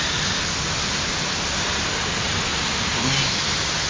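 Steady, even rushing noise, with no distinct knocks or calls standing out.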